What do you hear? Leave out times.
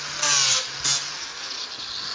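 Angle grinder spinning up and grinding the cut edges of a notched steel I-beam flange.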